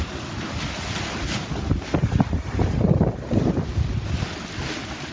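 Wind buffeting the microphone over water rushing and splashing against the hull of a sailboat under way in choppy water, with stronger gusts about halfway through.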